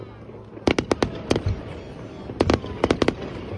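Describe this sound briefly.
Aerial fireworks bursting.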